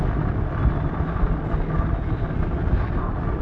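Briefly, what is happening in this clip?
Steady low background rumble with a few faint clicks and taps.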